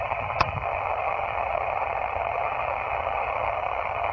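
Elecraft KX2 transceiver receiving steady hiss of band noise on 20-metre single sideband, the noise cut off above and below by the receiver's narrow voice passband. A single short click sounds about half a second in.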